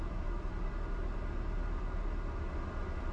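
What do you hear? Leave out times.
Cabin noise inside a London double-decker bus driving.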